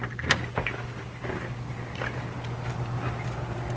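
A door's doorknob turned and its latch clicking, with one sharp click about half a second in and a few fainter clicks and knocks after, over a low steady hum.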